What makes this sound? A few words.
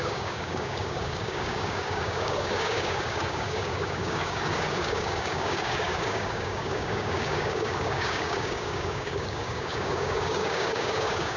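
waves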